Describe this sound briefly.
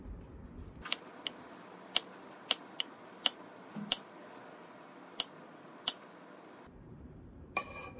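Chef's knife slicing a firm, underripe avocado on a wooden cutting board.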